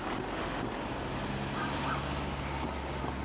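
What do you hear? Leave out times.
Support vehicles, an ambulance and Fiat vans, driving slowly past at low speed with their engines running.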